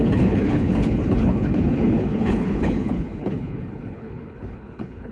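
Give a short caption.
A steam-hauled passenger train passing close by at track level: it builds up as it approaches.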